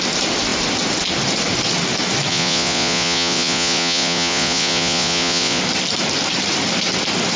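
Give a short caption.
Steady rain falling: a constant even hiss, with frequent sharp ticks of individual drops striking close by.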